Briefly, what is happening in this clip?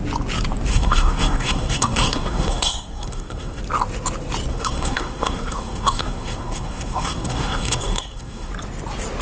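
Bubblegum chewed and cracked close to the microphone: wet chewing with sharp snapping pops at irregular intervals. Underneath, a plastic comb tip scratches and parts the hair on the scalp.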